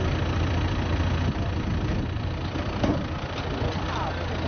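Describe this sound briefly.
John Deere tractor's diesel engine running steadily with a low drone.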